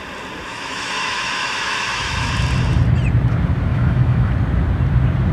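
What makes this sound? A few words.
engine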